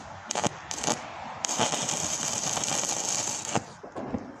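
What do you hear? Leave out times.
Stick-welding arc from an E6013 3/32-inch rod at 45 amps DC electrode positive on thin mild steel tubing, laying a tack weld. The rod sputters in a few short bursts as the arc is struck.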